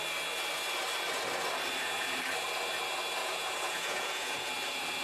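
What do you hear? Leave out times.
Handheld die grinder with a small abrasive disc working the sheet steel of a rusty trunk lid.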